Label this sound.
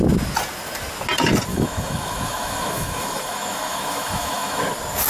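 spoon and pot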